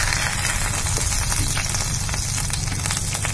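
Hot oil sizzling and crackling around pearl spot fish shallow-frying in a pan, a dense steady hiss that eases slightly toward the end.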